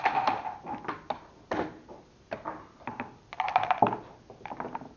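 Backgammon checkers being moved and set down on the board, clacking against the board and each other in a string of sharp clicks, loudest in a cluster about four seconds in.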